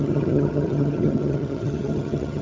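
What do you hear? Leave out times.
Scuba divers breathing through regulators underwater.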